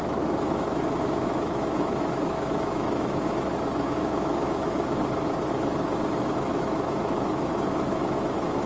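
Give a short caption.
Belarus MTZ-82 tractor's four-cylinder diesel engine running steadily under load while pulling a three-furrow mounted plough through the soil.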